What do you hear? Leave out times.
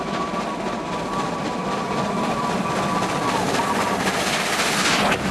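A steam-hauled train, double-headed by South African class 15F and 25NC steam locomotives, rushes close past with its carriages clattering over the rails. After a sudden drop, the train is heard again further off, working hard and growing steadily louder as it approaches.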